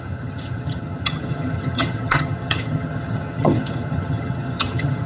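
Crab shell clicking and cracking in irregular, sharp clicks as it is picked apart by hand to get the meat out, with a short low hum from the eater about three and a half seconds in.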